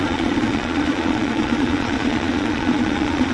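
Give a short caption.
Film projector running with a steady mechanical hum.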